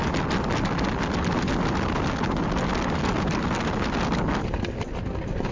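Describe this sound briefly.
Wind rushing past a moving car's open window with a plastic sheet flapping hard in the airstream.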